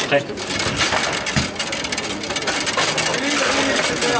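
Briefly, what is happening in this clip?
Foosball being played: the ball and the rods' men knocking and clattering in quick irregular clicks.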